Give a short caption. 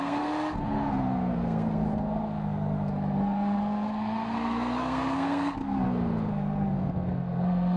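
Corvette V8 engine heard from inside the open-top cabin, driven hard through a coned autocross course: the revs climb and fall again and again as the car accelerates, lifts and shifts between corners, with several sudden drops in pitch.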